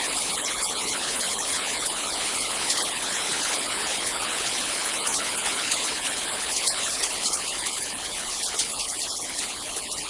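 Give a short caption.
Steady rain falling on roofs and ground, with many small drops ticking close by; it slowly grows quieter.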